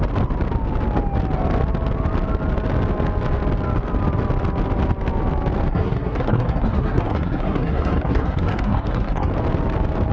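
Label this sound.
siren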